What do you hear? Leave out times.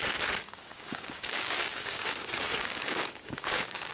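A foil-faced emergency tarp crinkling as it is gathered up, crumpled and stuffed into its sack.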